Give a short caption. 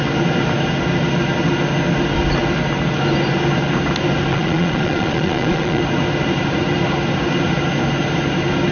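Boeing 737-800's CFM56 jet engines heard from inside the cabin, running at low taxi power: an even hum with several steady whining tones above it.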